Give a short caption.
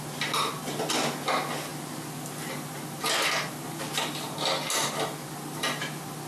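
Scattered clicks, scrapes and small rattles of a wire and tools being handled inside a circuit breaker panel as a surge protector's lead is worked and stripped, over a steady low hum.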